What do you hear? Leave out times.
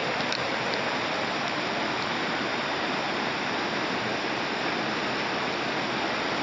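River rapids rushing steadily over boulders: a constant whitewater roar.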